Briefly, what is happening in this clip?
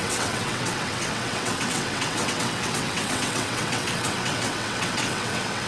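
Steady background room noise with a faint steady whine, broken by small, irregular clicks.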